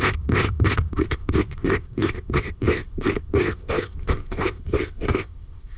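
Pumpkin's inside wall being scraped out by hand, in quick, rhythmic scratchy strokes, about four a second, that stop about five and a half seconds in.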